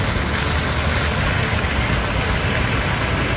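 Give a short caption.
Plaza fountain's water jets splashing steadily into the basin, with a low rumble underneath.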